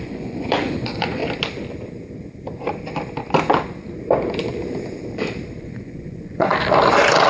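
A clear plastic blister tray and small plastic figure parts being handled: scattered light clicks and taps, then a louder crinkling rustle of plastic about six seconds in.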